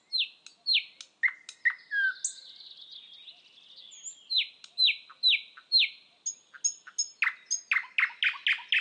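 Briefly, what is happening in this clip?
Thrush nightingale singing. It gives loud phrases of rapid repeated notes, each ending in a harsh rattling burst.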